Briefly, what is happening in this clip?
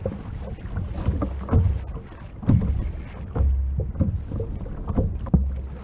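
Wind buffeting the microphone and small waves slapping and knocking against a plastic kayak's hull, in irregular low thumps and splashes over a steady hiss.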